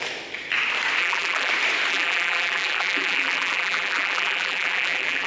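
Audience applauding, breaking out suddenly under a second in and continuing steadily.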